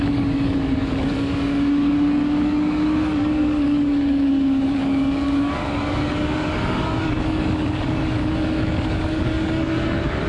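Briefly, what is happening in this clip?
Sport motorcycle engine running hard at high revs, heard from on board the bike with wind and road rush. Its pitch wavers slowly up and down with the throttle.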